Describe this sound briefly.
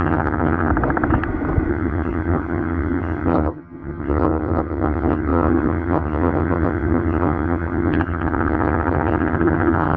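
Underwater recording in a shallow stream: the muffled rush and gurgle of flowing water around the submerged camera, with a fine crackle.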